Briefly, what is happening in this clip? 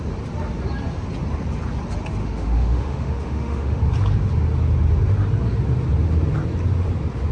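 City street traffic noise: a steady wash of car engines and tyres.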